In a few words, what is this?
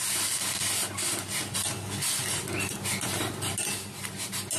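stirring pot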